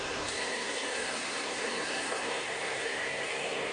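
Abrasive chop saw running and cutting through a steel pipe: a steady, high-pitched grinding whine, with the blade biting into the metal about half a second in.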